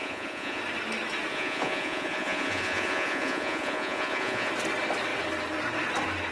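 Stand mixer running steadily, its motor and gears whirring as the beater churns ice cream base frozen with liquid nitrogen.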